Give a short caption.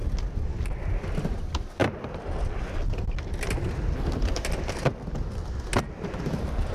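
Skateboard wheels rolling with a steady low rumble, broken by a series of sharp clacks of boards striking the ramp surface.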